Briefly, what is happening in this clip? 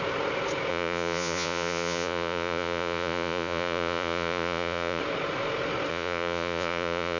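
Metal lathe running steadily under cut, a small metal part spinning in the chuck as it is faced, drilled and turned. A steady machine hum, with a higher hissing cutting noise that comes and goes a few times.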